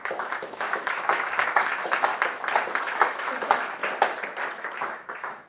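Audience applauding at the close of a lecture: many hands clapping in a dense, even patter that dies away near the end.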